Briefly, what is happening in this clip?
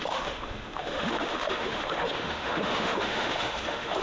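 Water splashing and sloshing in shallow surf as a hooked sandbar shark thrashes at the water's edge, in irregular splashes over the steady wash of the water.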